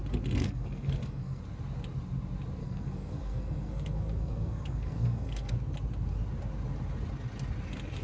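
Car engine and road noise heard from inside the cabin while driving, a steady low rumble with scattered small clicks and rattles.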